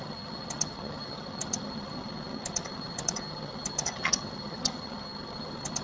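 Light clicks of a computer keyboard and mouse, about one every second, often in quick pairs, over a steady low hum.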